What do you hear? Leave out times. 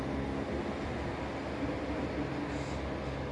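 Diesel engines of Northern Ireland Railways Class 3000 diesel multiple units, a steady low drone.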